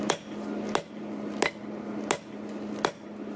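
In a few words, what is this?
hammer on anvil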